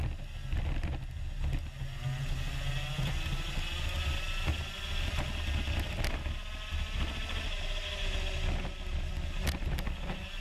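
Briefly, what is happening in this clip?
Rotax Junior Max 125cc two-stroke kart engine at racing speed, heard on board the kart. Its revs climb in long rising whines and drop away again, over and over, through the circuit's straights and corners.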